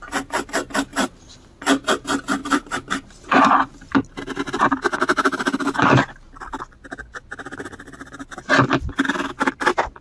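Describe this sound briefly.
Small hammer striking metal eyelets through a Kydex sheath on a wooden bench, setting and flattening them.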